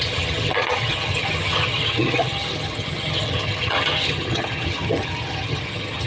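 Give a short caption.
Sweet potato fries sizzling in hot oil in a metal wok, a steady frying hiss.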